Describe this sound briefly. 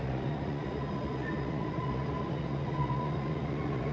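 Steady low hum of a powered-up Zayer Arion 3000 gantry CNC milling machine.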